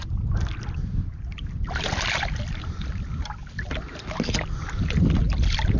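Water splashing as a hooked ray is hauled up and thrashes at the surface beside a kayak. The splashing is loudest about one and a half seconds in and again near the end, over a steady low rumble.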